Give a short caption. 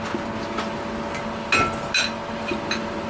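Kitchen utensils clinking on cookware.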